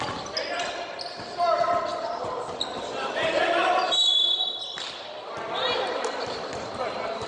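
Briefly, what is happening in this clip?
Players' voices calling and shouting in a large, echoing gym, with a basketball bouncing on the hardwood floor.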